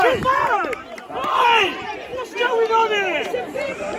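Several distant voices calling and shouting across a football pitch, overlapping and coming and going.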